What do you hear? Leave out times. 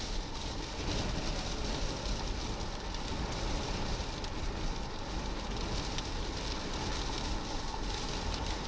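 Steady rushing noise inside a car driving through rain and wind, with a deep rumble of road and wind buffeting and rain hitting the windshield.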